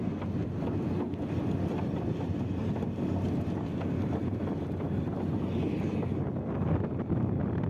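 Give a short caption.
Steady loud roar of a truck-mounted borewell drilling rig and its air-compressor truck running, as compressed air blows struck water out of the bore, with wind buffeting the microphone.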